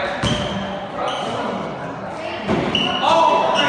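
A basketball bounces a few times on a hard indoor court floor, with short high squeaks. The sound echoes in the hall.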